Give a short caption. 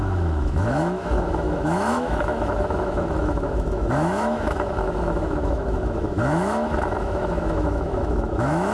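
BMW M235i's turbocharged straight-six, fitted with an M Performance exhaust, revved repeatedly while the car stands still.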